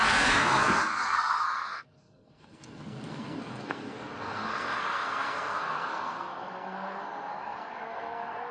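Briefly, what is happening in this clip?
Mercedes-Benz SLS AMG E-Cell on the move under its four electric drive units: tyre and wind noise with a faint whine that climbs in pitch as the car accelerates.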